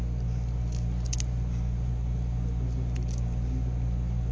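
Steady low hum throughout, with a few faint, sharp clicks and crackles as boiled shellfish shells are peeled by hand.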